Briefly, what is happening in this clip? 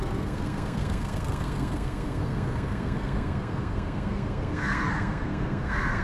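A crow cawing repeatedly over the steady hum of city traffic.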